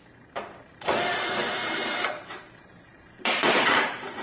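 A cordless power screwdriver runs steadily for just over a second, backing a screw out of the sheet-metal front panel of a battery charger. Near the end comes a short cluster of metallic clicks and rattles as the loosened panel is handled.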